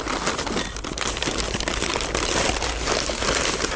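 Paper seed packets and brown paper bags rustling and crinkling continuously as hands rummage through a cloth bag, a dense stream of small crackles.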